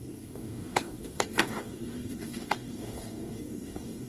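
Butane canister stove burning under a stainless steel pot with a steady low roar, broken by four sharp clicks in the first three seconds.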